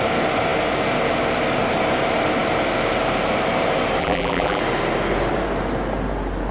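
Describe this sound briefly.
A car engine running steadily.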